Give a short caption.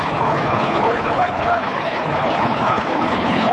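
Bomber-class stock car engines running at moderate, uneven speed around the track, under a steady murmur of grandstand spectators talking.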